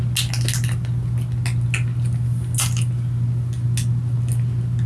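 A small clear plastic packet crinkling and crackling as it is handled and bitten at, in a string of short sharp crackles, the sharpest about two and a half seconds in, over a steady low hum.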